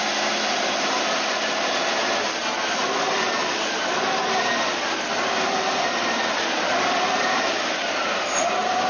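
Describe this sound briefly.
Tatra 813 8x8 trial truck's engine pulling hard through mud.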